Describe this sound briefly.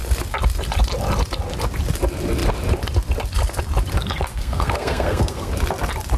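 Close-miked chewing of a mouthful of food with wet lip-smacking, a dense run of clicks and smacks.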